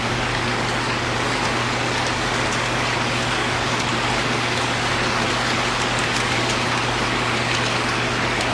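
HO-scale model freight train of tank cars and double-stack container cars rolling along the track: a steady rolling hiss with faint light clicks, over a steady low hum.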